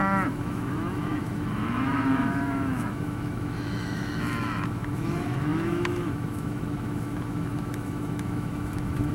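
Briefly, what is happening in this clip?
Angus-cross beef cattle mooing and bawling in a herd, about half a dozen separate calls spread through, some overlapping one another. A steady low hum runs underneath.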